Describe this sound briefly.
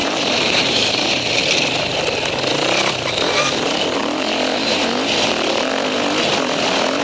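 Enduro motorcycle engine heard onboard at racing pace, its pitch rising and falling again and again as the rider accelerates, shifts and backs off through the turns.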